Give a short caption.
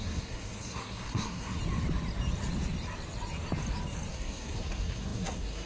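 Outdoor field ambience: a steady low rumble with faint insect chirping above it, and a few scattered short clicks and knocks.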